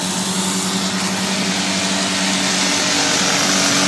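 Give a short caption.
Tractor engine running steadily while pulling a grass mower.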